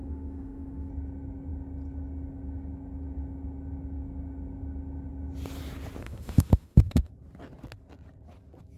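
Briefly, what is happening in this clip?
Tesla Model 3 cabin climate system running with a steady fan drone and a constant hum.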